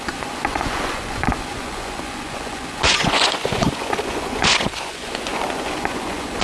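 Three sharp cracks, spaced about one and a half to two seconds apart, each trailing off briefly, with a few fainter clicks before them.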